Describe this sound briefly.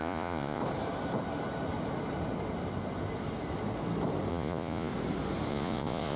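Hitachi Class 800 Azuma bi-mode train moving past, running on its underfloor diesel engines, with a steady rumble and a whine of several tones that grows slowly louder.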